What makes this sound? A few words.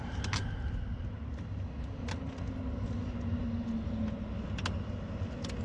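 wire connectors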